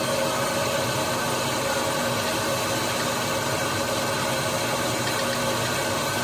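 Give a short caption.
Shop vacuum running steadily, its hose sucking dirt and debris from around an engine's spark plug holes.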